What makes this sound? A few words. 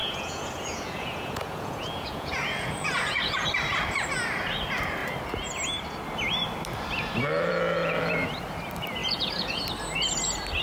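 sheep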